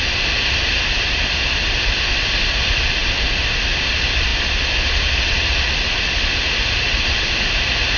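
River water pouring over a diversion dam's spillway at high flow, a steady rushing with a low rumble underneath.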